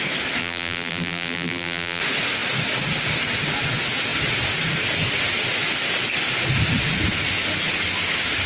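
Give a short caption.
Torrential rain pouring down in a steady, loud hiss, heavy enough to flood the ground, with occasional low rumbles underneath.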